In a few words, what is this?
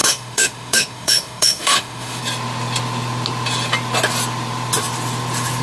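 hammer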